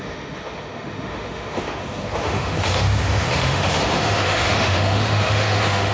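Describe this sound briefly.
JR Shikoku 2700 series diesel limited express train passing close by: a low diesel engine hum under the rumble of wheels on the rails.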